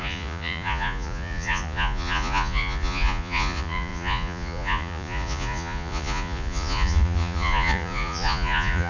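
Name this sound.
chisel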